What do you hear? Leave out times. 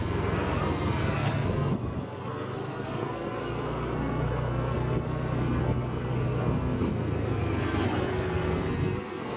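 Yamaha NMAX scooter running along a village road, heard from on board, with engine and road noise. The engine note changes with speed.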